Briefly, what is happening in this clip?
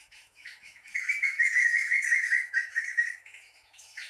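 Edible-nest swiftlets twittering: long, rapid trills and scattered high chirps.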